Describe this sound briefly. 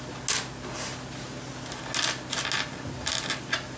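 Small stamp-game tiles clicking and tapping as they are set down and slid on a wooden tabletop.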